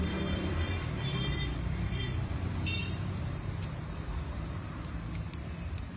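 Street traffic noise: a steady low rumble of passing vehicles, with a short high-pitched sound about three seconds in.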